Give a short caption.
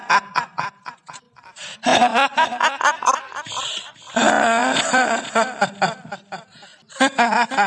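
A woman's cackling 'hihihi' laugh, the ghost laugh of the kuntilanak, in about five bouts of rapid pulses with short pauses between them.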